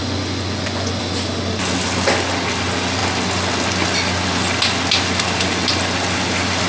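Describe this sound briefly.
Hot oil sizzling in a small pan as a starch-coated block of food is deep-fried.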